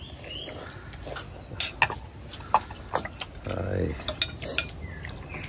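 Metal spoons clinking and scraping against ceramic soup bowls while people eat noodle soup, with scattered sharp clinks. A short, louder eating noise comes about four seconds in.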